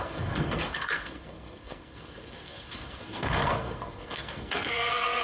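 Boer goat bleating near the end, one call of about a second, over handling noises: rustling at the start and a loud thump about three seconds in.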